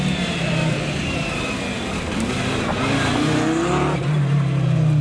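Audi Quattro rally car's five-cylinder engine revving hard as the car drives past on a loose gravel stage. The pitch rises about two and a half seconds in, then falls back.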